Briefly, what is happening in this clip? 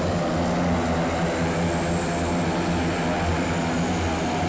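Several single-engine turboprop aircraft taxiing close by, their engines running loud and steady.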